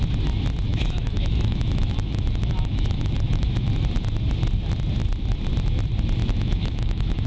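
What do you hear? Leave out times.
Jet airliner cabin noise on descent: a steady low rumble of engines and rushing air, heard from inside the cabin by a window.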